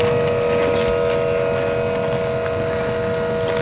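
Steady motor hum from the powered lift of a rocket launch tower, which tilts the tower and rocket upright. The hum holds an even pitch, with a few faint clicks.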